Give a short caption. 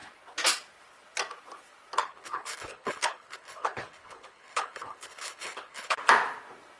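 Irregular light metallic clicks and taps as a fitting is handled and threaded into a mechanical fuel pump held in a bench vise, with tool-on-metal knocks. About a dozen separate clicks, a few of them sharper.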